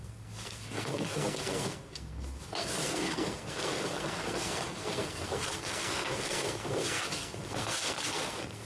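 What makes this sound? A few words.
bedding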